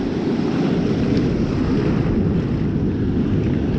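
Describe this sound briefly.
Ocean surf washing and breaking in the shallows, mixed with a steady low rumble of wind buffeting the microphone.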